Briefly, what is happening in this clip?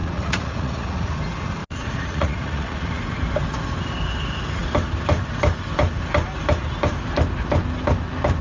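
Cleaver chopping meat: a few single chops.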